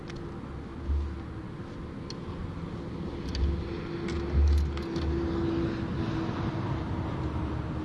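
Road traffic running steadily on a lakeside road, with a faint steady hum and a few low thumps.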